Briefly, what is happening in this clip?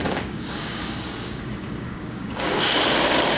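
A man's deep, audible breathing while stretched out on his back.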